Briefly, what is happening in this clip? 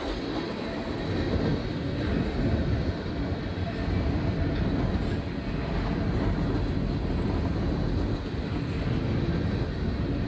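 A freight train's cars, mostly covered hoppers, rolling past close by: a steady, loud rumble of steel wheels on rail, with a quick run of clicks as the wheels pass over the track.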